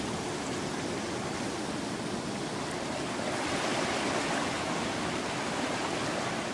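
Steady rush of turbulent water churning and boiling in the tailwater below a dam, cutting off suddenly at the end.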